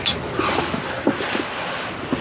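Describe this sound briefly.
Light handling clicks and knocks from a wooden pipe block and metal EMT conduit on a ladder mount.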